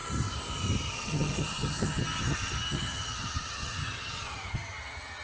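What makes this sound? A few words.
RC helicopter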